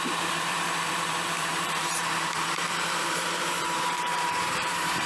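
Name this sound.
diesel engine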